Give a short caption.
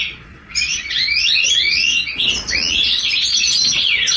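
Major-type European goldfinches singing and twittering: a fast run of high, tinkling chirps and trills, with a couple of short breaks.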